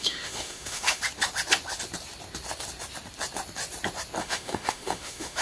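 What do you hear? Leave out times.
Fingernails scratching at the scratch-and-reveal heart panel on a plush toy: a run of quick, faint, irregular scratches.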